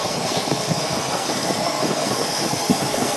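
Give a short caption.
Wood lathe running steadily while a gouge cuts the spinning wooden cup blank, a continuous motor hum with the noisy scrape of the tool on the wood.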